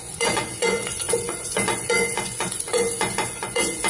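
Metal ladle knocking and scraping against a metal pot while stir-frying sliced onion and garlic in a little oil: ringing knocks about twice a second over a light sizzle.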